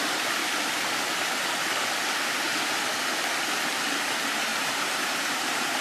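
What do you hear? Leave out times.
Small stream waterfall pouring over layered rock ledges into a pool: a steady rush of falling water.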